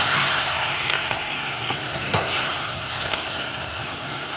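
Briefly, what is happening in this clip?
Chicken and vegetables sizzling in a hot wok just after a splash of water, with a metal spatula scraping and tapping against the pan as they are stirred.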